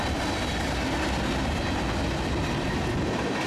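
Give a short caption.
Freight train hopper cars rolling past at close range: steel wheels running on the rails with a steady, unbroken noise of wheel and rail.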